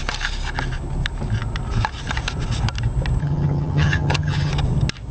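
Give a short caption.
Vehicle driving slowly down a rough ravine road: a steady low engine and road rumble with frequent irregular clicks and rattles.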